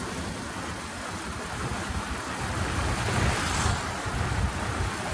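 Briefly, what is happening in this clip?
Riding a motorcycle at road speed: wind buffeting the microphone over a steady rumble of engine and road noise. Oncoming vehicles rush past several times.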